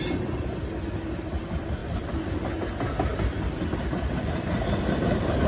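A freight train's cars rolling past close by, steel wheels on the rails making a steady, loud rumble with a clickety-clack.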